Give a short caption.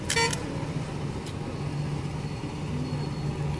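Road traffic: a motor vehicle's engine hum building steadily.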